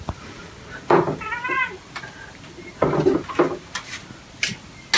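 Domestic cat giving one short, wavering meow about one and a half seconds in, with several short knocks and scuffs around it as it swats at darts with its paw.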